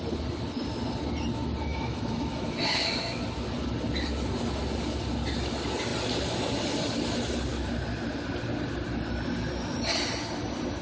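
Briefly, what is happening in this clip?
Running noise inside an electric train's motor car, MoHa 2375 of set 2075F: a steady hum of traction motors and wheels on rail.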